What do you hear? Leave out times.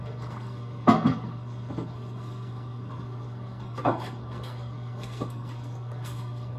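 Dishes and bowls being handled on a kitchen counter.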